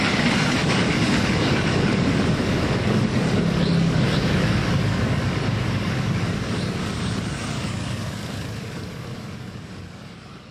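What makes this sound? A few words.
train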